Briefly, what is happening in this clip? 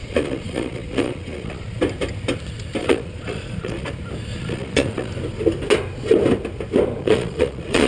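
A hand screwdriver clicking and scraping on the screws of a heat pump's sheet-metal service panel.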